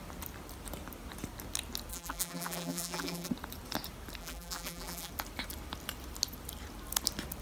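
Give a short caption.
Tabby kitten chewing and crunching dry kibble mixed with wet tuna and chicken cat food, with irregular sharp crunches and mouth clicks.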